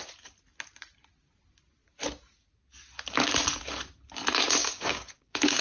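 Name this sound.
slime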